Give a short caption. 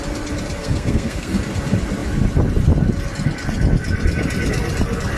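Merseyrail electric multiple unit moving along the platform: wheels rumbling with irregular clicks and knocks over the rails, under a faint steady whine from the train.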